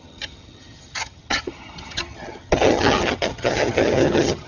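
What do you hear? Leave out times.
Mason's trowel working mortar.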